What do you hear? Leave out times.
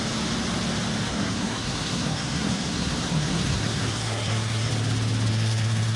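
Steady machinery noise: a low engine-like hum that shifts in pitch a few times, over a loud, even hiss.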